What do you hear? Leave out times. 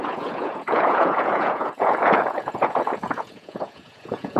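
Wind buffeting the microphone of a helmet-mounted action camera on a moving motorcycle, a gusty rushing that swells and fades.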